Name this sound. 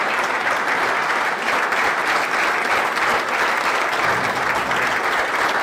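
applause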